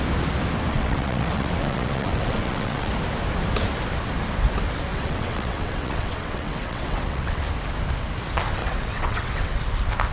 River side Pavel Wonka - Labe
inline, river, water
Severovýchod, Česko, European Union